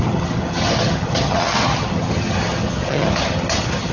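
Fabric speaker grille being pulled off a JBL E60 tower speaker: quiet handling and rustling, with one sharp click about three seconds in.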